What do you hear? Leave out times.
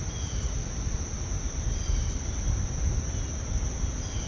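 Steady high-pitched insect trill.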